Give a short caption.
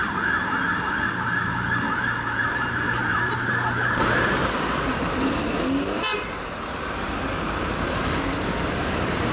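Emergency vehicle sirens in traffic.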